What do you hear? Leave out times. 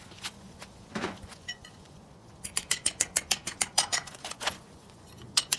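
Hand tools, a hammer and a pry bar, striking and prying at the metal flashing around a brick chimney as it is stripped off the roof: sharp, irregular metal knocks and clanks.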